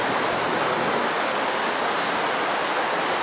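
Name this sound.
waterfall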